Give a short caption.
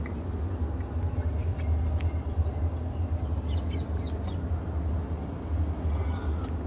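Outdoor ambience: a steady low rumble.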